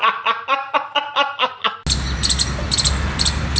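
A man laughing in a quick run of short bursts that stops suddenly about one and a half seconds in. After that comes a steady outdoor rumble with a short high chirp repeating about twice a second.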